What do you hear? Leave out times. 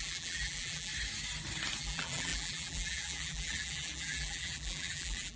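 Small motor and gears of toy windshield-wiper glasses running steadily, driving the little wipers back and forth, heard as a high hiss with faint ticks.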